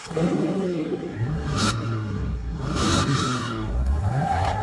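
Car engine revving up and down several times, its pitch climbing and falling, with short bursts of hiss at two of the peaks.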